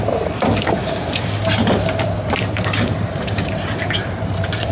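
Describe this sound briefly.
A knife cuts and scrapes boiled sea cucumbers on a wooden board and over an aluminium plate, making scattered small clicks and taps over a faint steady hum.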